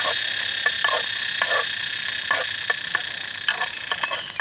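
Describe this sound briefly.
Shallots and garlic frying in oil in a metal pan.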